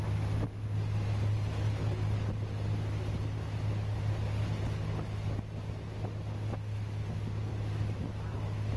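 Motorboat engine running at a steady towing speed, a constant low drone, under the rush of churning wake water and wind buffeting the microphone.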